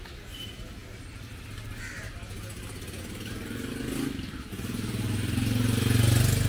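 Motorcycle engine running as it rides past close by, growing louder from about three and a half seconds in and loudest near the end.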